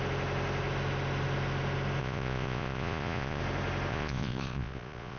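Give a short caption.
Mini excavator's diesel engine running under hydraulic load as the boom pulls on a stuck hydraulic cylinder ram.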